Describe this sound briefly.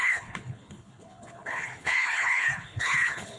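A flock of house crows cawing, many short harsh calls overlapping in dense runs.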